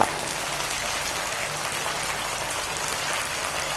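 Chunks of meat sizzling in a frying pan, a steady even hiss of searing fat and juices.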